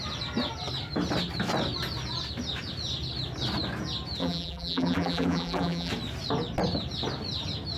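Birds chirping in a rapid, steady series of short high downward chirps, about five a second, with a few sharp knocks in between.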